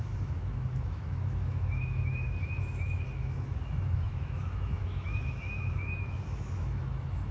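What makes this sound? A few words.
bird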